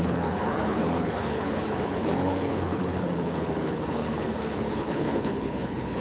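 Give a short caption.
Race car engine heard from inside the stripped cabin, revving up and down as the car accelerates and changes gear.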